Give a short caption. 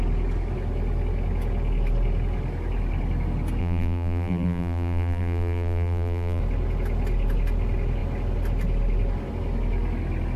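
Four-cylinder Peugeot diesel engine of a self-propelled crop sprayer running steadily, heard from inside the cab, with a few light clicks.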